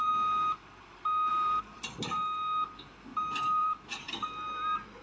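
Backup alarm beeping at a steady pitch, about one beep a second, over a Caterpillar D6R crawler dozer's diesel engine. Sharp metallic clanks come several times in the second half as the dozer's steel tracks crawl onto the trailer's ramps and deck.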